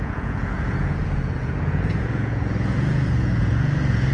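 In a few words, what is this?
propeller aircraft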